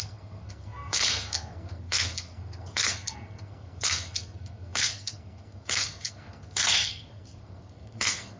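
Walther CP99 Compact CO2 blowback BB pistol firing about nine single shots at roughly one a second, each a sharp crack.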